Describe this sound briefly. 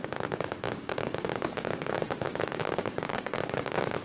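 Starmine fireworks barrage: many shells bursting in rapid succession as a dense crackle of bangs.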